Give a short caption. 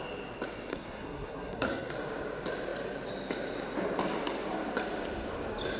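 Pickleball dink rally.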